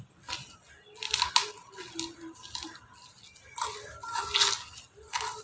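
A hand kneading and squeezing a moist mix of grated coconut and shrimp in a steel bowl: soft crunching, squishing strokes about once a second.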